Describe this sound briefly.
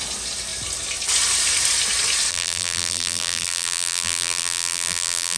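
Seasoned pork pieces sizzling in hot vegetable oil in an aluminium pot as they are dropped in to brown.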